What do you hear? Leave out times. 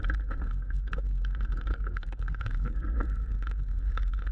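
Wind buffeting the action camera's microphone as a mountain bike rides a rough dirt track. The tyres rumble over the ruts with frequent small knocks, over a steady whine.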